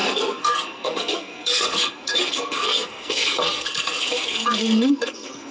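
A spoon stirring and scraping thick onion-tomato masala paste in a cooking pot, with irregular clinks and knocks against the pot.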